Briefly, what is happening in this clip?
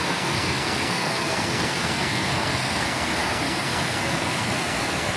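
Trail Canyon Falls pouring into its pool: a steady, even rush of falling water.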